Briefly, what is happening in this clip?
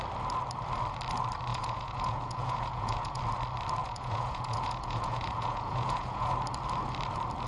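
Steady rush of wind and road noise on an action camera's microphone on a road bike ridden at speed.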